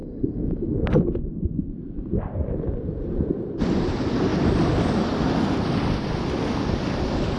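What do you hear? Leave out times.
Whitewater rapid rushing and splashing around a kayak, with water and wind buffeting the microphone.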